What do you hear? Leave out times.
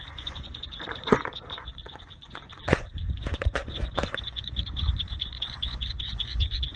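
A steady night chorus of high, rapidly pulsing trills, overlaid by several knocks and rustles of handling close to the microphone.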